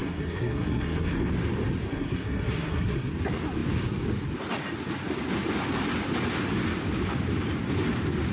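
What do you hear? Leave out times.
Freight train of railroad tank cars rolling steadily past close by: a continuous heavy rumble of steel wheels on rail, with scattered clicks and clacks as the wheels cross rail joints.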